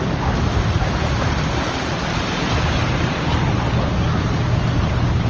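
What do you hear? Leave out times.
Small lake waves breaking and washing on a sandy shoreline: a steady, even wash of water with a low background rumble.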